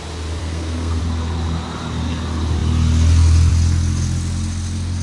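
A motor vehicle's engine running close by: a low hum that swells to its loudest a little past the middle and then fades as the vehicle passes.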